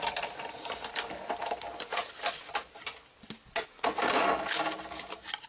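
Stampin' Up! Big Shot die-cutting machine being hand-cranked, rolling a sandwich of plastic cutting plates and a scalloped circle die through its rollers to cut cardstock: a dense run of clicks over a steady hum for about three seconds. Then a few separate clicks and a louder scrape of plastic about three and a half seconds in.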